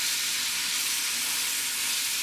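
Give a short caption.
Thinly sliced beef and onion sizzling in a small frying pan over a gas flame: a steady hiss that slowly dies down.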